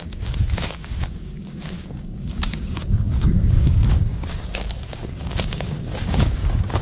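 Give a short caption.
Footsteps crunching and rustling through dry grass and brush, irregular crackly steps, over a low gusty rumble of wind on the microphone.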